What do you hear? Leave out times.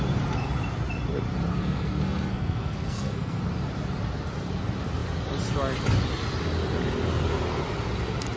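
City street traffic noise, a steady rumble of passing vehicles, with indistinct voices in the background.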